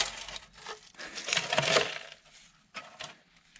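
Rummaging among debris: irregular clinks, knocks and crunches as objects are picked up and moved, loudest about a second and a half to two seconds in.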